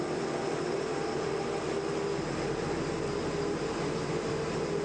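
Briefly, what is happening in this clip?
Fishing boat's engines running steadily underway, a constant drone with a steady hum.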